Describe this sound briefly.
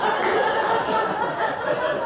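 Audience laughing loudly in response to a punchline.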